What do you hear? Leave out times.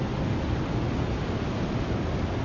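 Loud, steady rush of white water from a waterfall or rapids.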